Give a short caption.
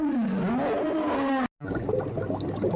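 Male lion roaring.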